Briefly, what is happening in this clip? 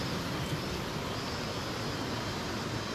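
Loud, steady rushing noise with no distinct tone or beat.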